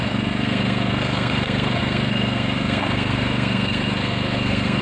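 A fishing boat's engine running steadily, a low, even drone with a rapid pulsing beat, with a thin steady high whine above it.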